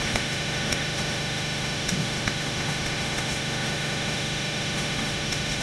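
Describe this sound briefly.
Steady electrical mains hum throughout.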